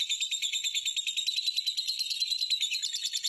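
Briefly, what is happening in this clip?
Fischer's lovebird singing its long 'ngekek' chatter.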